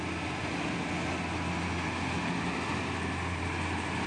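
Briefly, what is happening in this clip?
Kubota crawler combine harvester running steadily under load while it cuts and threshes rice: a constant low diesel engine drone under a wide whirring of machinery.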